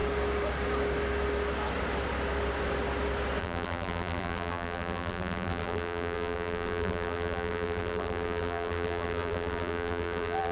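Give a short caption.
Heavy diesel work vehicles idling at roadworks: a steady engine hum over a continuous low rumble.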